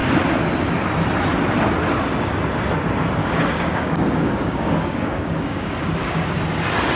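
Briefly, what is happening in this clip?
Military jet aircraft flying over in formation: loud, steady jet engine noise with a high whine that slowly falls in pitch as they pass.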